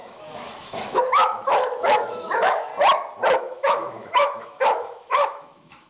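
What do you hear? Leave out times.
Dogs barking during play.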